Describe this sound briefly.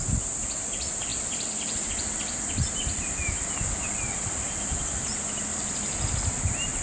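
Outdoor ambience dominated by a steady, high-pitched drone of insects, with scattered bird chirps and two runs of rapid trilling calls.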